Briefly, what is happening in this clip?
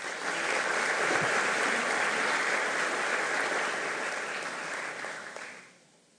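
Audience applauding.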